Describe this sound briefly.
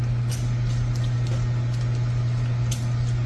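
A steady low hum runs throughout, with a few faint, brief clicks and crinkles from hands squeezing a lemon and handling the parchment paper and foil lining the pan.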